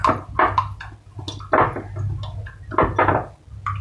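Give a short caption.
Fingers working an oil-and-spice marinade in a small bowl.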